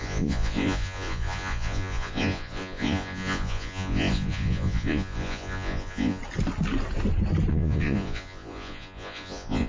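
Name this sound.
pig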